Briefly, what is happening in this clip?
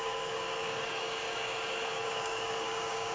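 Large manual metal lathe taking a heavy half-inch-deep roughing cut on a 10-inch bar of 1045 steel with a carbide insert. It runs as a steady machine whine, with several held tones over the even hiss of the cut.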